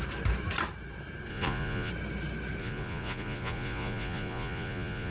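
A small knife working on a pomegranate: a few soft knocks and a sharp click about half a second in as the crown is cut away, then faint ticks of the blade scoring the rind, over a steady low room hum.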